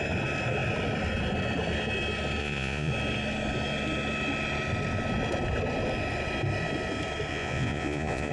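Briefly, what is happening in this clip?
Underwater sound heard through a GoPro's waterproof housing.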